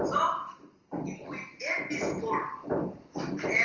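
A man speaking, with a short pause about a second in.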